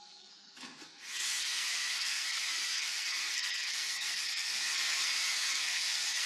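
Steam locomotive letting off steam: a couple of short spurts about half a second in, then a sudden loud hiss that holds steady.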